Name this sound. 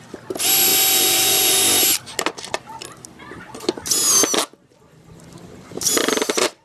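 drill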